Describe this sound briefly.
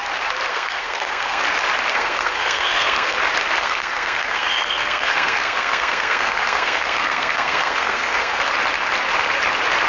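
A large audience applauding steadily in an auditorium.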